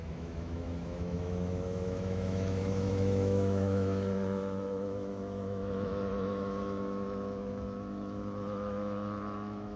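Motorcycle engines running on the road in one steady engine note. It grows to its loudest three or three and a half seconds in, holds fairly level and stops abruptly at the end.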